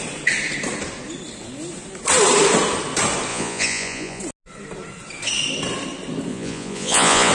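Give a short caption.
Badminton rally in a large hall.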